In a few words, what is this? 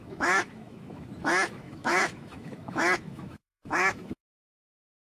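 duck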